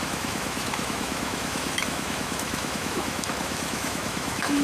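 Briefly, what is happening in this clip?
Eating sounds: spoons and forks clicking now and then against plates and a metal serving tray as people eat noodle soup, over a steady rain-like hiss.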